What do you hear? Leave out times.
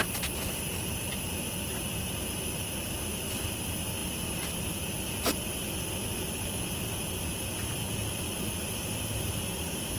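Gas stove burner just lit under a glass vacuum coffee maker, giving a faint steady hiss.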